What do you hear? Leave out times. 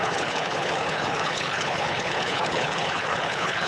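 O scale model train running along the track, heard from a camera riding aboard: a steady, unbroken rolling noise of the wheels on the rails and the running gear.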